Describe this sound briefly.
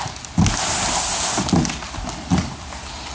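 A large cardboard box handled and tipped over onto carpet: faint taps and rubbing of hands on the cardboard.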